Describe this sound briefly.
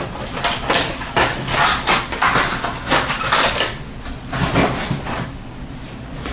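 Foil trading-card pack wrappers, from 2019 Topps Chrome baseball packs, crinkling and tearing as they are opened by hand. The sound is a string of short crackles and rustles.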